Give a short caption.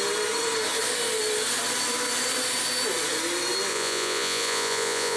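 Bissell PowerForce Compact upright vacuum cleaner running steadily, its motor pitch dipping and recovering again and again over a steady high whine.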